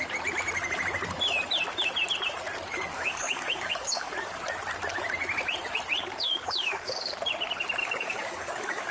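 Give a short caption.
Domestic canary singing.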